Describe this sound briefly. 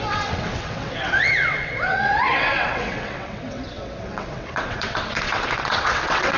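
Horse's hoofbeats on soft arena dirt as a reining run winds down.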